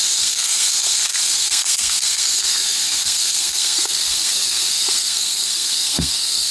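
Steady high hiss of a rainforest insect chorus, with a few crackles of twigs and leaf litter about one and a half seconds in and a single sharp thump near the end.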